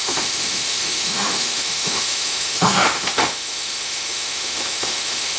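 Chuck roast searing in hot oil in an electric pressure cooker's inner pot, sizzling steadily. A brief louder noise comes about two and a half seconds in.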